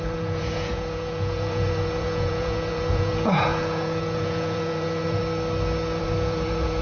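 Steady electrical hum made of several held tones, with one short handling sound about three and a half seconds in as gloved hands turn the turntable's tonearm base and ring.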